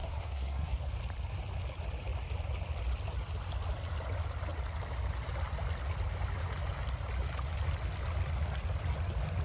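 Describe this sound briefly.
Rainwater runoff flowing in a shallow channel over leaf litter and stones: a steady rushing trickle with a low rumble underneath.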